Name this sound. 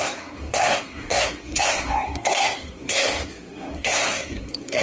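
spoon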